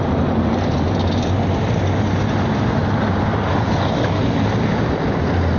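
Steady low rumble of outdoor city background noise, with no distinct events standing out.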